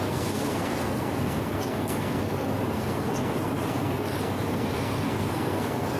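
Steady background room noise with a low rumble and no speech, such as air conditioning or ventilation in a lecture room.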